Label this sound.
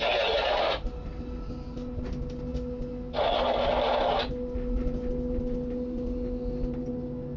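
crane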